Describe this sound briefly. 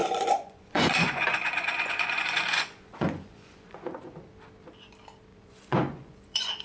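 A table knife scrapes spread out of glass jars and across slices of bread, with jar lids being twisted off and jars and the knife clicking and knocking on the counter.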